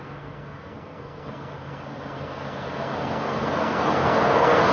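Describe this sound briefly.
Diesel double-decker buses driving past, one after another.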